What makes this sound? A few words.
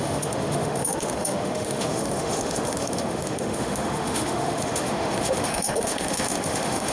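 metal objects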